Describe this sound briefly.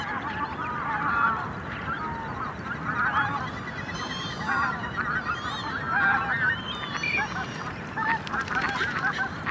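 A large flock of geese calling continuously, many overlapping calls at once, with occasional higher, thinner calls above them.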